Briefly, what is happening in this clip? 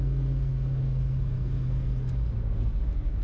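1948 Ford's engine heard from inside the cabin while driving.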